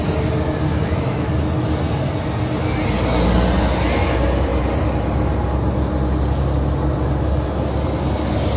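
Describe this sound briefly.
UTO U921 camera quadcopter's motors and propellers whirring in flight, the pitch rising and falling as it is throttled and steered, with a few swooping passes.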